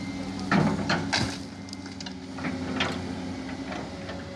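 Komatsu wheeled excavator's diesel engine running steadily, with a few sharp cracks and snaps about a second in and again near three seconds as its bucket tears roots and branches out of the mud.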